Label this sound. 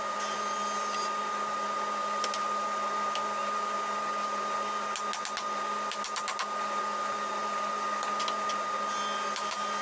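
shop machine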